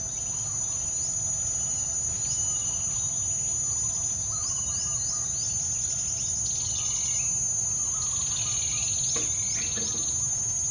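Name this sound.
insects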